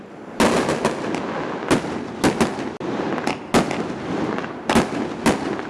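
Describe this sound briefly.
Aerial fireworks going off in rapid succession.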